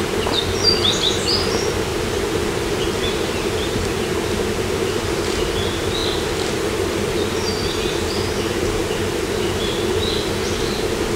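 Forest ambience: short, high bird chirps scattered through, over a steady low hum.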